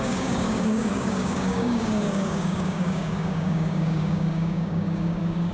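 BTCC touring cars' 2.0-litre turbocharged four-cylinder engines running on the circuit. Several engine notes fall in pitch over the first two seconds, then a steady engine drone holds.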